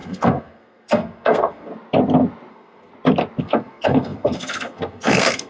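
Hand socket ratchet clicking in short bursts, a few strokes at a time with pauses between, as the door handle's mounting bolts are undone.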